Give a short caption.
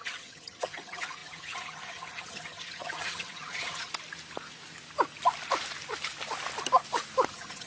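Hands splashing and sloshing through shallow, muddy floodwater among grass, over a trickle of running water.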